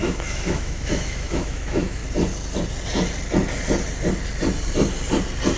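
Small steam tank locomotive approaching under steam, its exhaust chuffing about two to three beats a second over a steady hiss. The beats stop near the end.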